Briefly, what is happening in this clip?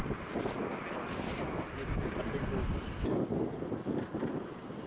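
Wind buffeting the microphone in gusts, with indistinct voices and a few short knocks.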